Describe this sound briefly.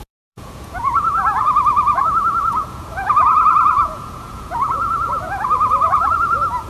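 Common loon calling.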